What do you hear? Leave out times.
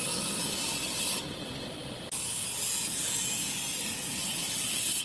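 Table saw cutting wooden boards in a series of passes, with several brief drops in the high cutting noise between them.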